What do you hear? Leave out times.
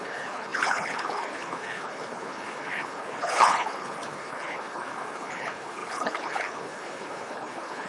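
Beach ambience: a steady wash of water under bird calls now and then.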